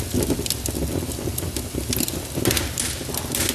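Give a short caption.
Fire crackling, with irregular sharp pops and snaps over a steady low rumble.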